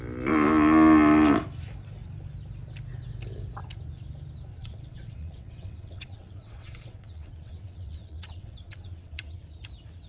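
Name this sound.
cow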